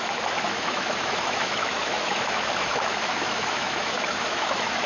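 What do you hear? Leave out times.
Shallow creek water running and trickling under and around thin shelf ice, a steady babble.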